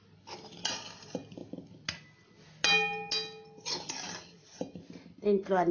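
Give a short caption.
Steel spoon clinking and scraping against a stainless steel plate while upma is served.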